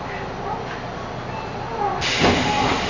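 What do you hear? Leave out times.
Sliding passenger doors of a Tobu 9050 series train opening.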